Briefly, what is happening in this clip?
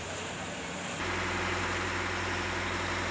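Reconditioned Mitsubishi marine diesel engine running at a steady speed on a test run, a loud, even low drone.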